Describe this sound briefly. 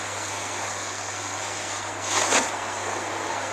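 Steady sea surf washing on a beach.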